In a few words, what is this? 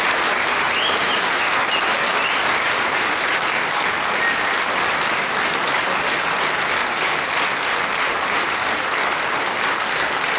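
audience applause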